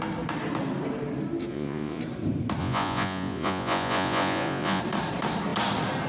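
Small hammer tapping on the lid of a box to seal it shut: three light taps, a pause of nearly two seconds, then a quick run of taps, about three a second.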